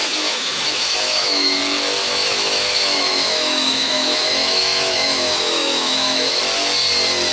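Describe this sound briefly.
Eastwood Contour SCT rotary surface-conditioning tool running steadily, its abrasive drum stripping paint from a car's trunk lid. It makes a steady motor whine over a gritty grinding hiss, and the whine wavers in pitch.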